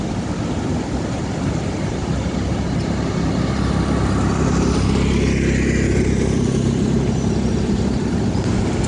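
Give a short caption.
Motor scooter riding past close by.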